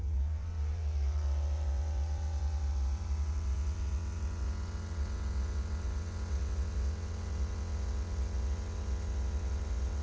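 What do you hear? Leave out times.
EMF Lowballer 12-inch subwoofer playing a very loud, steady low bass tone during an SPL run, which the meter reads as 149.9 dB at 744 watts.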